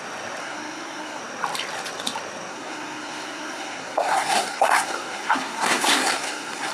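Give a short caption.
Water splashing and trickling in three short bouts, over a steady faint hiss.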